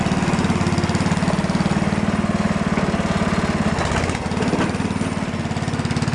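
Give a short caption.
Sears Suburban 12 garden tractor's Tecumseh engine running steadily under load while the tractor pushes snow with its front blade.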